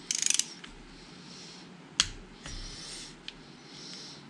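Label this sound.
torque wrench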